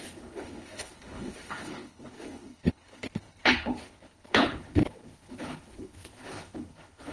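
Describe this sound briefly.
Irregular knocks and clatter of pots, utensils and wood being handled during cooking, with rustling between them.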